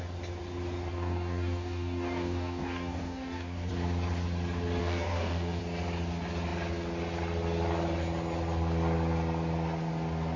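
A motor running: a steady low hum with a stack of higher overtones, some of which shift in pitch about four seconds in.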